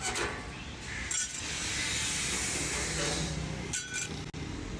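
Steel offcuts and hand tools clinking as they are handled on the ground: three sharp metallic clinks with short ringing, over a steady hiss.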